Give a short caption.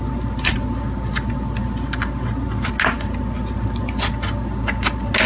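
Scattered light clicks and taps from fingers handling a phone on a work mat.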